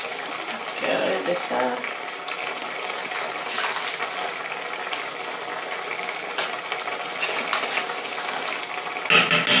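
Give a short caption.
Homemade chili sauce of tomato, onion and peppers cooking in oil in a saucepan, giving a steady faint bubbling crackle.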